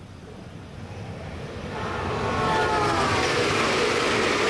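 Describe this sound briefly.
JR East 651 series electric express train passing at speed.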